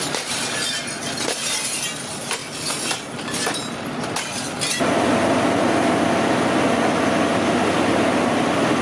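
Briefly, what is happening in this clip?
Firefighter's pike pole smashing out a house window.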